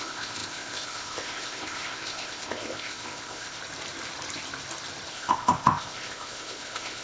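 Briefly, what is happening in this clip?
Deer meat curry simmering and sizzling in an aluminium pot on a gas burner, with a steady bubbling hiss that grows louder while the lid is off and the curry is stirred. It is broken by a few sharp metal clinks of the lid and spoon against the pot.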